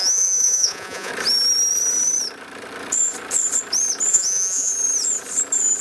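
Small live-steam model locomotive whistles blowing over a steady hiss. There are two long, high blasts, each sliding up slightly as it starts. About three seconds in comes a run of short toots on a higher-pitched second whistle, mixed with another long blast.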